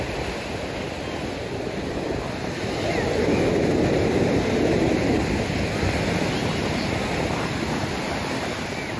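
Ocean surf breaking and washing up the sand, a steady rush that swells louder for a couple of seconds in the middle.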